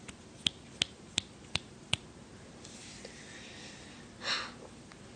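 About six finger snaps, roughly three a second, calling a pet gerbil over; then a short puff of breath about four and a half seconds in.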